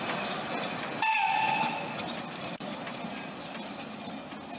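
A narrow-gauge steam train's wagons rumble and clatter along the track, fading as the train pulls away. About a second in, the locomotive's whistle gives one short, slightly falling blast.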